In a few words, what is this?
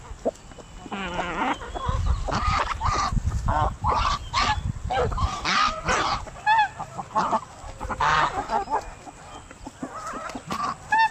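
geese and chickens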